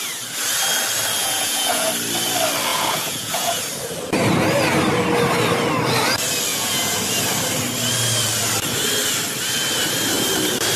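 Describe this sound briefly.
Electric angle grinder carving into a wood stump, its motor whine wavering in pitch as it bites.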